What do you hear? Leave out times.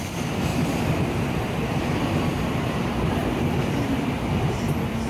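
N700-series Shinkansen train pulling out of the station past the platform.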